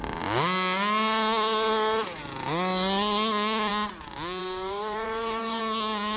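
36cc single-cylinder two-stroke petrol engine of a large-scale RC buggy revved hard three times at full throttle, each time rising to a high, steady buzz for one to two seconds before dropping back.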